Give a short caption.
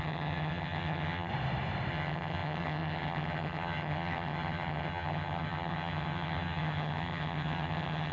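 Combine harvester running steadily as it cuts a rice crop: a constant engine and machinery hum with no change in pace.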